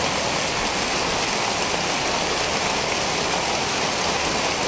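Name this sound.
rain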